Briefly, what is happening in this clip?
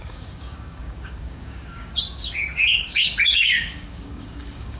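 Red-whiskered bulbuls calling.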